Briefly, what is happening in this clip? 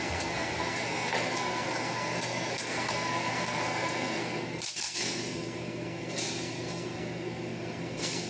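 Steady ventilation hum with a few clicks of gun handling.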